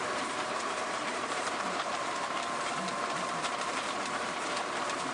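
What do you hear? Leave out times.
Tractor engine running steadily, with a fast mechanical rattle over it.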